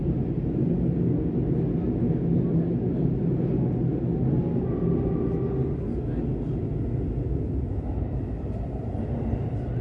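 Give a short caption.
Sendai Subway Namboku Line train heard from inside the car while running between stations: a steady rumble of wheels on rail with motor hum.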